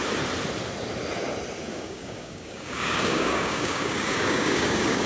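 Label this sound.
ocean waves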